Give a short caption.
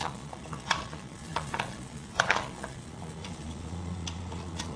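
Kitchen food-prep sounds.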